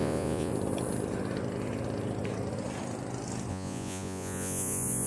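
Steady low motor hum.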